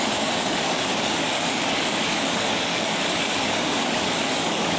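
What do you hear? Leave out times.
Automatic bottle filling and capping line running: a steady, loud hiss like rushing water or air, with no separate knocks or clinks standing out.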